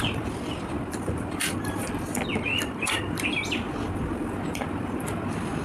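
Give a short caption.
Eating cooked river snails: a handful of sharp clicks and smacks as shells are picked from the plate, the meat pried out with a toothpick and eaten.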